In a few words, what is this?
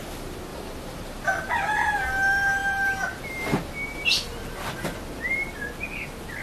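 rooster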